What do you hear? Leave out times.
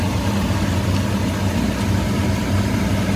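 Pakoras frying in a pan of hot oil, a steady sizzle over a steady low mechanical hum.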